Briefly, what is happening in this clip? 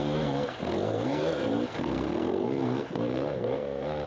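Dirt bike engines revving hard in repeated throttle bursts, the pitch sweeping up and falling back again and again as the bikes claw up a steep, loose climb under heavy load.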